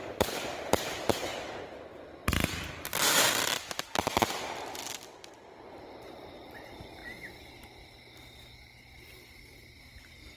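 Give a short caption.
Consumer fireworks cakes firing: a quick succession of launch thumps and bursting breaks.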